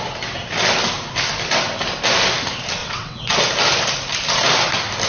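Plastic snack packet crinkling and rustling as a dog chews and paws at it, in irregular bursts, the sharpest about two seconds in.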